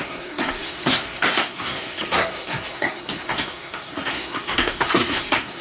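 Irregular light taps, clicks and scuffs of a puppy's paws and claws on a smooth hard floor as she trots and jumps up. The woman's boot steps mix in, with one sharper knock about a second in.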